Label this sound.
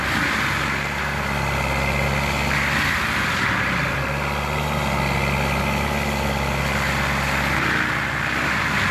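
forestry mulcher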